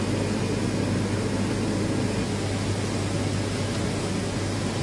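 Steady background hiss with a constant low hum.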